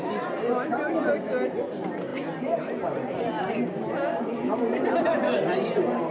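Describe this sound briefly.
A congregation chatting and greeting one another, many voices talking over each other at once in a church sanctuary.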